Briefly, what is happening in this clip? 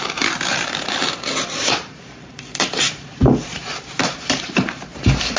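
A cardboard mailer being handled and slit open with a craft knife: the blade cutting through packing tape and card, with a series of sharp knocks and scraping rustles as the box is turned and its flap is pulled open.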